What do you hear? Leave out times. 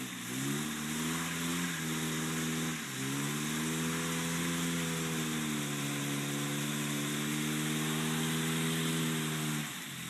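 Jeep Wrangler YJ engine revving in several short bursts that rise and fall.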